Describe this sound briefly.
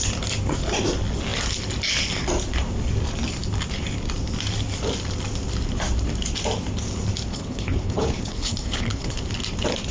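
Havanese puppies chewing and tugging at a newspaper: irregular crinkling and rustling of paper with bites and scuffles.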